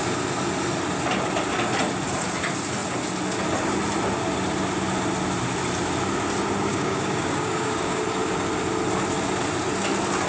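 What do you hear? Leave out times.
Cat 330B hydraulic excavator's diesel engine running steadily under working load, its note shifting slightly up and down as the demolition grapple moves.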